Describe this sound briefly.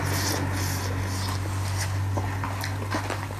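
Soft eating sounds: scattered small clicks of plastic spoons on disposable plates and chewing of chatpate, a crunchy spiced puffed-rice snack, over a steady low hum.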